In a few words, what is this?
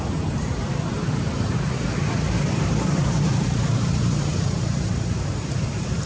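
ambient noise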